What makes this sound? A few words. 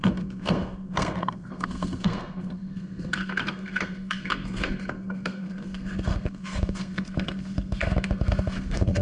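motorcycle trim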